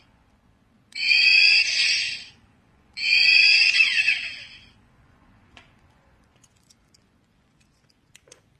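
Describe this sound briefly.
Miniature turbocharger keychain playing recorded turbo spool-up whistles through its tiny speaker.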